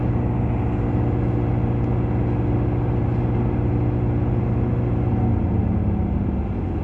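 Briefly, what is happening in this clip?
Cherry picker's engine running steadily.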